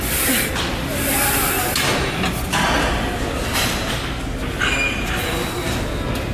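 Weight stack of a glute kickback machine coming down as the set ends: a loud thump about one and a half seconds in and a smaller one about a second later, over steady gym background noise.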